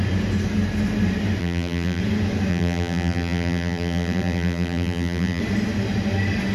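Empty grain hopper wagons of a freight train rolling past at steady speed: a continuous low rumble of steel wheels on the rails.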